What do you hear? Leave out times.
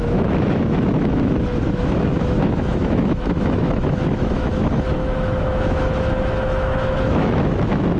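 Wind rushing over the microphone of a riding Super Soco TC Max electric motorcycle, a steady low buffeting.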